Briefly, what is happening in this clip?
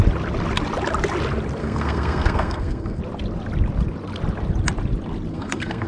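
Wind buffeting the microphone over a steady outdoor rush, with a few light clicks scattered through.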